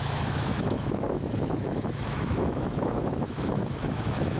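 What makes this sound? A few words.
airplane engine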